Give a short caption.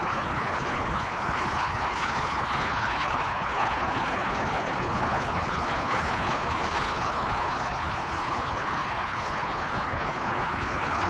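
Four Rolls-Royce Trent 900 turbofans of an Airbus A380-841 at takeoff power during the takeoff roll: a steady, even jet engine noise that holds level throughout.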